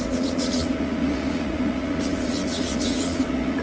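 Soft swishing of oily palms rubbed against each other in two short spells, over a faint steady hum.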